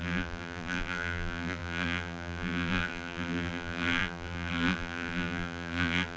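Stand-up paddle blade dipping and pulling through calm water, with a repeated splash and trickle from each stroke, roughly one a second.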